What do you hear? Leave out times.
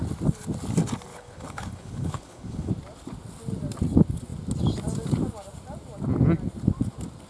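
Indistinct, low speech mixed with gusty outdoor noise.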